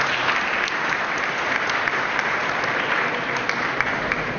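Large seated audience applauding: dense, steady clapping of many hands.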